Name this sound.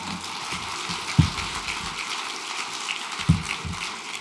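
applause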